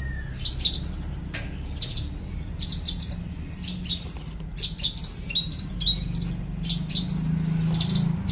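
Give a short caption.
Caged Javan bush lark (branjangan) singing continuously.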